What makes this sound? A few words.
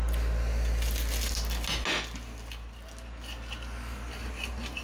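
knife and plate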